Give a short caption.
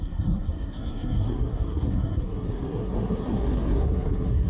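Street traffic noise with heavy wind buffeting on the microphone.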